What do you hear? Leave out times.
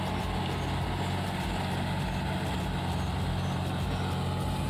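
John Deere tractor's diesel engine running steadily under load as it pulls a rotary tiller through wet paddy soil, its pitch shifting slightly now and then.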